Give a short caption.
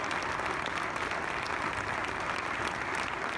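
Audience applause from a concert hall full of people, steady and sustained.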